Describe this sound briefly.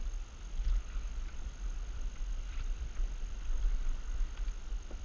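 Wind rumbling on the microphone over water slopping against a plastic kayak hull on choppy sea, with a few faint taps.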